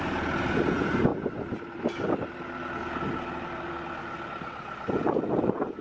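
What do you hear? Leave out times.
Diesel engine of a John Deere 310-series backhoe loader running steadily.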